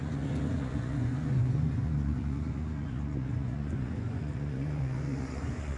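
A car engine running close by, a steady, deep sound that swells slightly about two seconds in.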